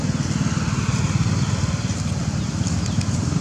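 A motor engine running steadily, a low drone with a fast flutter.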